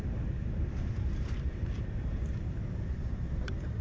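Cabin noise of a TGV Atlantique high-speed train running at speed: a steady, loud low rumble with hiss above it, and a single sharp click about three and a half seconds in.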